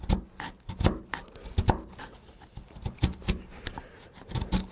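Bench chisel paring a hardwood dovetail pin by hand pressure: a run of short, crisp cuts and scrapes at an irregular pace, several a second at times.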